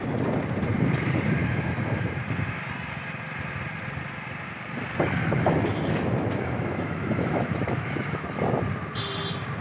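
Street ambience with a steady low rumble of motor traffic, which swells a little from about four and a half seconds in. A short high-pitched tone sounds just before the end.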